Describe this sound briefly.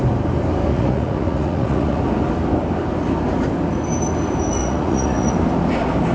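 Electric commuter train running on the track, heard from inside the front cab: a steady noise of wheels on rail with a low motor hum.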